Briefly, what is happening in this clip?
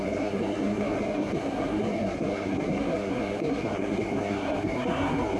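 Aquarium pump running, a steady electrical hum with a faint crackle over it.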